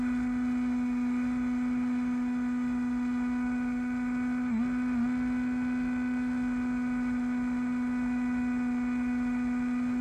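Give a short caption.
Bixler v1.1 RC plane's brushless electric motor and pusher propeller running at a steady cruise throttle, heard on board as a constant buzzing whine that holds one pitch.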